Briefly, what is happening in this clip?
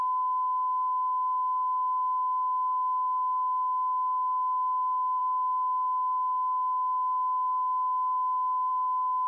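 Videotape line-up test tone, the steady reference tone laid on the tape leader with colour bars for setting audio levels.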